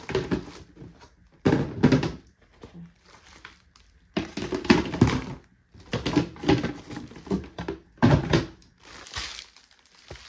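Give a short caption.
Clear plastic storage boxes being handled and stacked: hollow plastic knocks and thunks mixed with the rustle of plastic wrapping.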